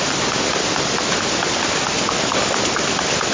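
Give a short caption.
Kitten suckling at its mother cat's teat.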